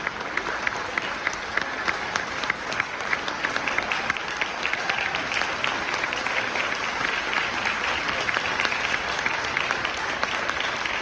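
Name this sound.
applause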